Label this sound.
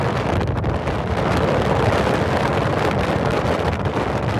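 wind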